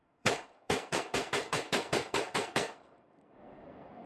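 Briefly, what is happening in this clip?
Close gunfire: a single shot.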